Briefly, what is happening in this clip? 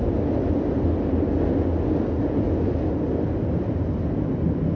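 Metro train running at speed between stations, heard from inside the passenger car: a steady, loud rumble of wheels and motors.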